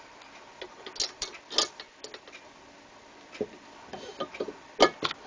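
Scattered light clicks and ticks from a Lyman Universal Case Trimmer being handled and adjusted, with a sharper knock about five seconds in.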